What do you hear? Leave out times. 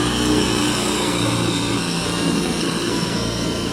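Small outboard boat motor running.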